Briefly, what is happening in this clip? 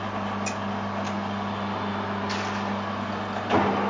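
Metal lathe motor humming with the chuck stopped and a few light clicks.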